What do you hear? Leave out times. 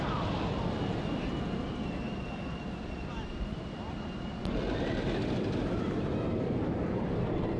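Raging Bull steel hyper coaster train rumbling along its track.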